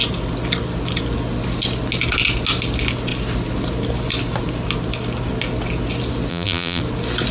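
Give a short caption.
Close-up eating sounds: snow crab legs being cracked, peeled and bitten, with chewing.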